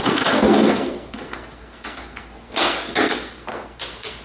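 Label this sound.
motorcycle engine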